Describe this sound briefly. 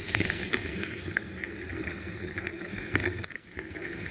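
Mountain bike rolling over a rough dirt singletrack, heard through a camera mounted on the bike.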